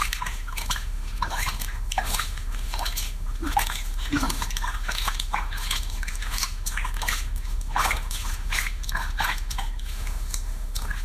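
Bathwater in a small basin being stirred and splashed by a hand washing a baby monkey: many small irregular splashes and drips, without a break.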